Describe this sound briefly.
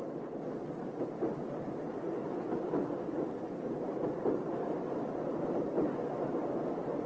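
A railway train running: a steady, dense noise of the moving train, with faint irregular knocks mixed in.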